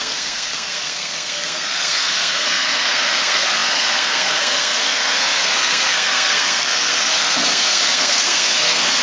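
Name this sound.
stir-fry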